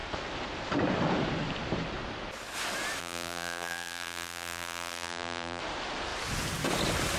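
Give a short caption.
Wind buffeting the microphone over the rush of flowing water.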